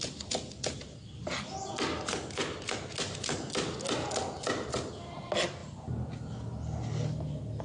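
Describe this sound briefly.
Knife slicing bird's eye chilies on a plastic cutting board.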